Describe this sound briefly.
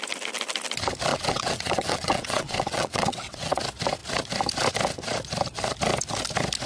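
Bow drill spindle squeaking and grinding in its socket in a dry log as the bow is sawed back and forth, a rhythmic friction squeal with each stroke.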